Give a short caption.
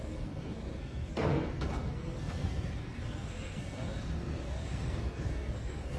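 1/12-scale electric GT12 RC cars lapping a carpet track: a faint whine of motors rising and falling over steady running noise. Sharp knocks.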